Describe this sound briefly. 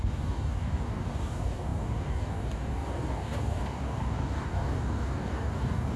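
Steady low rumble of outdoor ambient noise.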